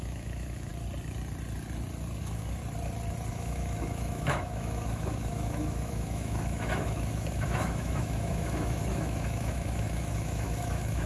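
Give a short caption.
Tata Hitachi Zaxis 120H excavator's diesel engine running steadily as it works, with scattered knocks and clanks of heavy rock in the steel bucket and dropping into the truck.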